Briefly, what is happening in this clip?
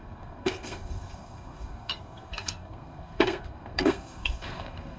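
Scattered light clinks and knocks of a cast-iron Dutch oven and its wire bail handle being handled over a wood-fire stove. About a dozen sharp taps come at irregular gaps.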